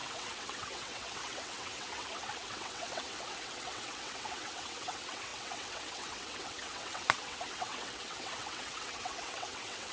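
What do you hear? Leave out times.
Steady burbling rush of a small forest stream flowing over rocks.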